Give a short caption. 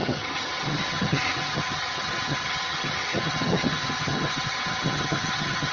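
Small wood lathe running with a steady motor tone while a hand chisel cuts a spinning wooden spindle, giving irregular scraping strokes. The tone shifts slightly at a couple of points.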